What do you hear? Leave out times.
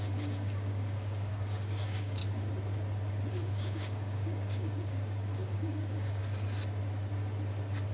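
A firm mango being peeled: irregular short scraping strokes of the blade across the skin, over a steady low hum.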